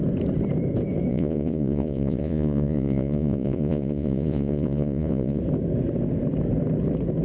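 Vekoma SLC roller coaster train running at speed, heard from a chest-mounted camera: a steady, loud rumble and clatter of the wheels on the steel track, mixed with wind buffeting the microphone.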